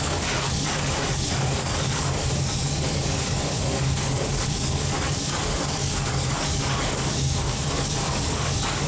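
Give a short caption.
Airbrush blowing a steady hiss of air over a freshly painted lure to dry the paint.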